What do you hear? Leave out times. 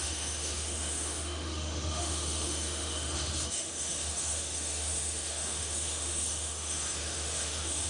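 Sliding table saw running and cutting through an 18 mm radiata pine laminated panel: a steady low hum under a continuous hiss of the blade in the wood. The high hiss thins out briefly a few times.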